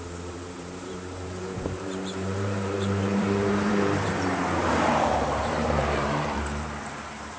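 A motor vehicle passing by: a low engine hum and broad rushing noise swell to a peak about four and a half seconds in and then fade, the pitch dropping slightly as it goes past.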